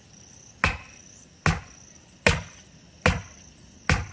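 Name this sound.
chopping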